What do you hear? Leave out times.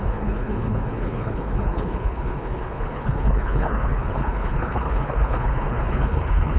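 A car driving on a city street, heard from inside the cabin: a steady engine hum and tyre noise on the road.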